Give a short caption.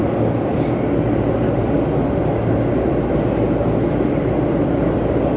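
Tokyo Metro Ginza Line subway train, a steady loud rumble and hum heard from on board.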